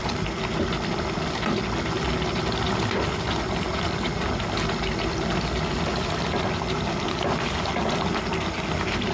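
Thick coconut-milk rendang sauce with chicken and potatoes simmering and bubbling steadily in a frying pan as it reduces, while a spatula stirs it. A couple of sharp clicks of the spatula against the pan stand out, the loudest about two and a half seconds in.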